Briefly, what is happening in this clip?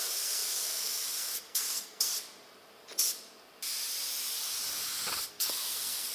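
Small gravity-feed spray gun hissing with compressed air as it sprays solid black base coat.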